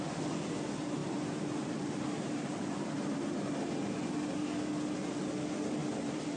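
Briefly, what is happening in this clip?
ZJX1250 silicon steel slitting line running, slitting a steel coil into narrow strips: steady machine noise with a constant hum.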